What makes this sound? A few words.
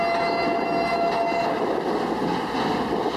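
ship launch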